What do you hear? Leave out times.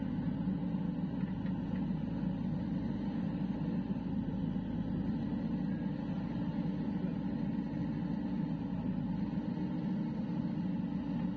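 JCB 3DX backhoe loader's four-cylinder diesel engine running steadily under load while it works its hydraulic backhoe arm.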